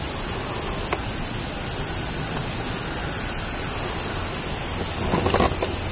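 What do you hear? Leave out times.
Steady high-pitched chorus of field insects trilling without pause, a weaker pulsing trill beneath the main one.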